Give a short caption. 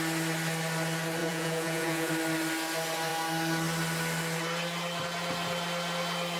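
Scattered clicks and knocks as one-handed bar clamps are squeezed and set on a wooden board.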